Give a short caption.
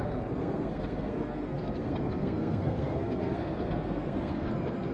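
Steady rumbling wash of a wave pool, water churning and lapping around inner tubes, with a faint murmur of people's voices underneath.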